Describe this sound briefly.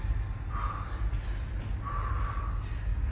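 A woman breathing hard from exertion during dumbbell snatches and reverse lunges.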